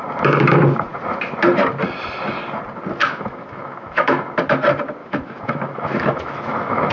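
Screwdriver prying at the plastic case of an HP Deskjet 930c printer, with scattered clicks, knocks and scrapes as the case's snap catches are worked loose.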